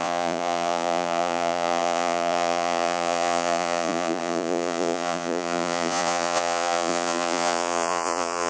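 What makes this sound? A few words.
tractor engine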